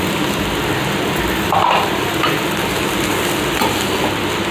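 Onion masala frying in a kadai with a steady sizzle while powdered horse gram is stirred in with a perforated steel ladle. The ladle knocks against the pan a few times, loudest about two seconds in.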